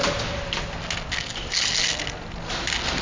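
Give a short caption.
Airsoft gunfire and BB impacts.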